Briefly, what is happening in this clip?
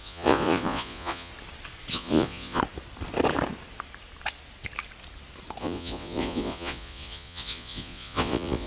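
Close-miked mouth sounds of a person biting and chewing a hard candy lollipop: sharp cracks and clicks throughout.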